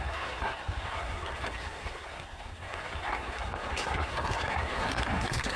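Irregular gravel crunches from walking along a dirt road, over a low wind rumble on the microphone.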